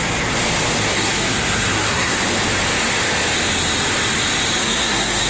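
Cabin noise of a Beechcraft Duchess twin piston-engine plane during landing: a steady engine drone under a continuous rush of airflow.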